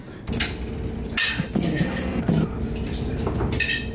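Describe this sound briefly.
Metal kitchen tongs clinking against a metal baking tray and oven rack: a string of sharp, irregular clinks, some ringing briefly.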